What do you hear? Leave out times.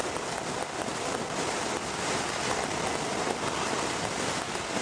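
Steady wind rush over a motorcycle-mounted camera microphone at road speed on a gusty day, with the riding noise of the bike under it.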